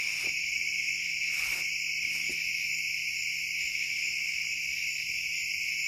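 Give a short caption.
Steady night chorus of crickets and other insects, a continuous high shrill.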